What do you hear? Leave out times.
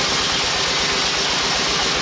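Large vertical band sawmill running steadily as its band blade cuts lengthwise through a big log, a dense mechanical noise.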